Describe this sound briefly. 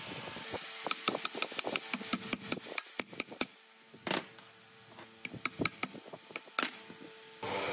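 Metal parts of a rusted bearing housing and shaft knocking and clinking on a steel bench.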